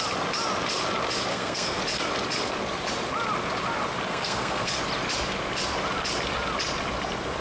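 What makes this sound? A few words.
footsteps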